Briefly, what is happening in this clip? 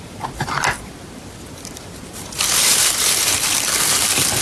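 A few small clicks and taps.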